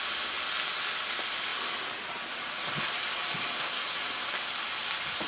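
Venison steaks sizzling in ghee in a hot cast-iron skillet: a steady frying hiss.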